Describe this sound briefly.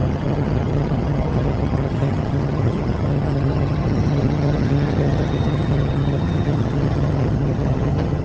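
Steady rushing road and traffic noise of a car driving through city streets, picked up by a camera mounted on the car's roof.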